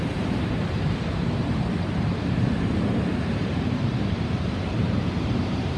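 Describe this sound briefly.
Distant, steady low rumble of an Airbus A320's CFM56 turbofan engines as the airliner passes high overhead. Faint engine tones show up in the rumble late on.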